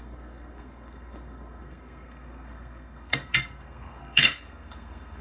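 Metal fork and knife clinking against a ceramic dinner plate: three sharp clinks close together about three and a half seconds in, over a low steady hum.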